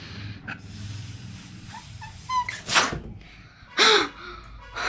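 Someone blowing hard into a rubber balloon, with breath and a brief squeak of rubber, then a loud short burst of breath about three seconds in and a short falling vocal cry a second later, with one more breathy burst near the end.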